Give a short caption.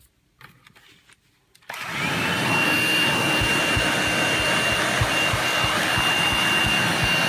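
Hoover Jovis battery-powered handheld vacuum cleaner, switched on after a few faint clicks, its motor whine rising quickly to a steady high pitch. It runs steadily through a stairs cleaning test.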